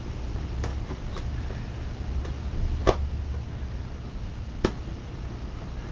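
A pocket knife clicking and tapping against a cardboard retail box as it is cut open, with a few faint clicks early and two sharp louder clicks about three and five seconds in, over a low background hum.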